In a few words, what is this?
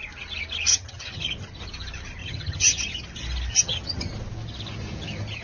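budgie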